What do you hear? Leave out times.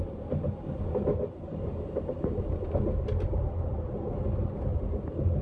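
SkyTrain car heard from inside while running on an elevated guideway: its linear induction motor whines over a steady rumble of wheels on rail.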